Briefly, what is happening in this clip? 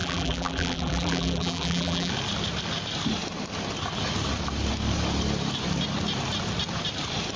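Heavy rain falling on a tin roof, a steady dense hiss and patter, under a low rumble of thunder that swells and eases a few times.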